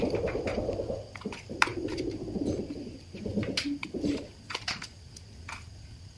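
A dove cooing in low repeated phrases, with sharp light clicks of metal tongs against a plastic tray and bowl.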